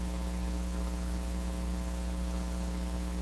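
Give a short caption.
Steady electrical mains hum: a low buzz with many overtones under a faint hiss, unchanging throughout, with no voices heard.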